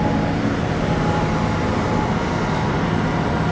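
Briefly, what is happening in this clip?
Steady machinery drone with a constant low hum, even in level throughout.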